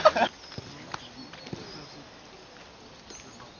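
Men's voices and chuckling that cut off abruptly under half a second in, followed by faint outdoor quiet with small birds chirping high and thin, and a few soft knocks.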